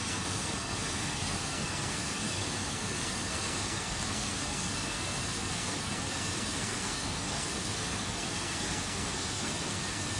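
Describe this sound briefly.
Adhesive tape slitting and rewinding machine and its coating line running with a steady mechanical noise.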